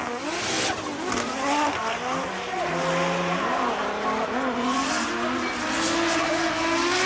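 Drift car sliding through a corner, its engine revs rising and falling while the rear tyres squeal and smoke.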